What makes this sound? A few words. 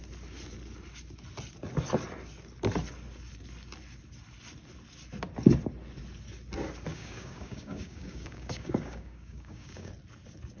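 cornstarch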